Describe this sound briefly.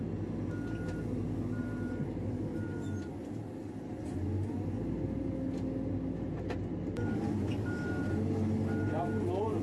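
CAT backhoe loader's diesel engine running under load, heard from inside the cab, its pitch rising and falling as the machine works.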